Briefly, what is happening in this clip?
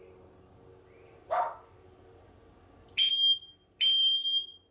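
African grey parrot whistling and calling: about six separate short calls with pauses between.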